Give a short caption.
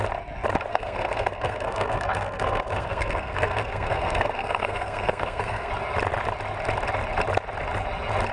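Mountain bike riding fast over a dirt and gravel trail, heard close up from the bike: steady tyre rolling noise with a constant rattle of small knocks and clicks, and wind rumbling on the microphone.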